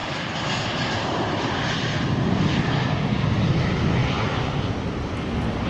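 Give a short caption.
Airbus A321-232's twin IAE V2500 turbofan engines at takeoff power through the takeoff roll and liftoff.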